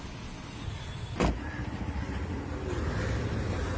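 Car engine running with a steady low rumble of street traffic, and a single sharp knock about one and a half seconds in.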